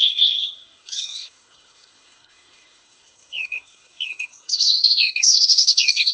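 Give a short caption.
Small songbirds chirping and singing in bursts of short high chirps, quick trills and downward-sweeping notes, with quiet pauses between the bursts.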